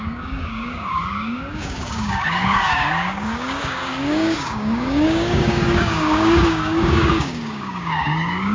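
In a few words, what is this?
drift car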